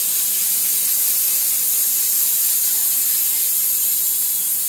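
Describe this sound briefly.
Wood-Mizer LT15 Wide band sawmill running, its band blade sawing through a box elder burl log with a steady hiss.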